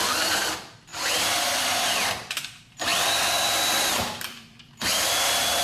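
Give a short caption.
Cordless drill spinning a PM-727M mill's X-axis ballscrew to drive the table, a test of the new ballscrew assembly for binding. The drill runs in four short bursts, its whine rising in pitch as it speeds up and dropping as it stops each time.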